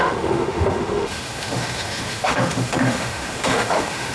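A pan of squash blossoms with onion and chile sizzling as it cooks, with several knocks and scrapes of metal: the pan's metal lid being taken off near the start and a metal spoon against the pan.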